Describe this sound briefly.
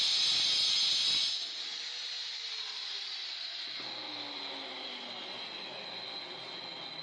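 Angle grinder's diamond disc cutting into a granite countertop slab, a loud, steady, high-pitched screech.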